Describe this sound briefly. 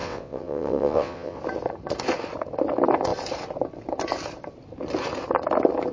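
Hands scooping and mixing chopped raw vegetables (cauliflower, carrot, celery, pepper) on a metal tray: a dense, wet rustle full of small clicks.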